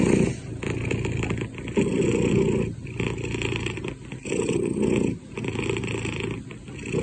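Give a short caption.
Domestic cat purring softly while being stroked.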